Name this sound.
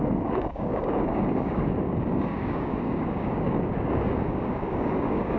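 wind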